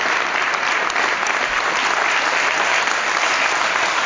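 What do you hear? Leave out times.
Long, steady applause from an audience, many hands clapping together without a break.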